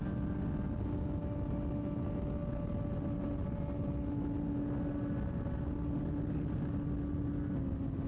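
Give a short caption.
Yamaha MT-09's three-cylinder engine through a Yoshimura R55 slip-on exhaust, riding under way. The revs rise and fall.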